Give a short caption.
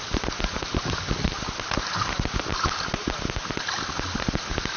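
Kayak paddling: water dripping and splashing off the paddle blades onto the kayak and the water, a fast irregular patter of sharp ticks.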